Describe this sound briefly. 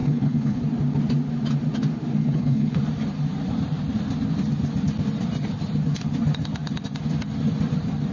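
A steady, low mechanical hum that holds one pitch.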